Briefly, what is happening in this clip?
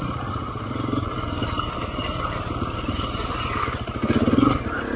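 Off-road motorcycle engine heard from on board as it is ridden over a rough track, its pitch rising and falling with the throttle, with intermittent clatter.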